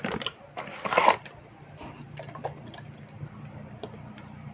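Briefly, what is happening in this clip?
Handling noise from a small glass bottle and its cap.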